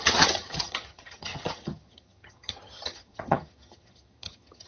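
Trading-card pack wrapper crinkling and tearing as a pack is opened, with cards handled. A few faint clicks and taps of card handling follow in the second half.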